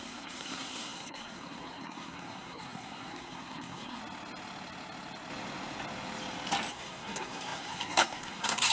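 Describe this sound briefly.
Truck's diesel engine running steadily to power a hydraulic loader crane.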